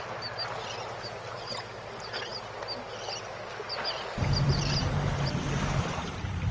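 Many short, high bird chirps over a steady hiss; about four seconds in, a motorboat's engine comes in as a low, steady hum under the rush of water.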